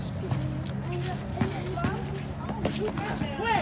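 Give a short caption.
Indistinct voices in the background, with no clear words, over a steady low hum, with scattered light clicks and knocks.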